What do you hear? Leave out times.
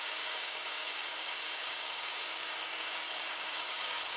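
Sliding miter saw with a Diablo aluminum-cutting blade slowly cutting through an 80/20 extruded aluminum profile lubricated with WD-40: a steady, loud, high-pitched screech of blade on metal over the motor's whine.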